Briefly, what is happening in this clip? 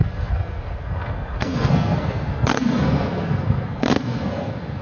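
Aerial firework shells from a Di Matteo brothers' display bursting overhead.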